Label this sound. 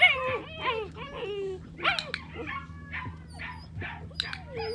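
puppy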